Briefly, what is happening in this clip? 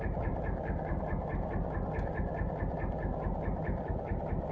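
Small wooden fishing boat's engine idling steadily with a rapid, even putter.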